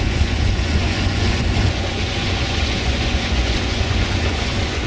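Steady wind buffeting the microphone, a low flickering rumble, with an even hiss of water, heard aboard a boat under way.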